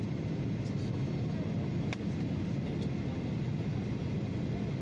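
Airliner cabin noise during the descent to land: the steady drone of the engines and rushing air, heard from a window seat, deep and even throughout.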